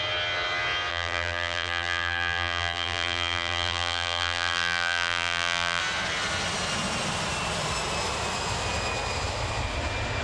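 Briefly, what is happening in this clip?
Airbus A320-200 airliner's twin jet engines at takeoff thrust.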